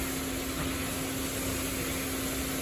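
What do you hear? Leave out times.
Washworld Revv automatic car wash spraying water over a car from its overhead rotating arm.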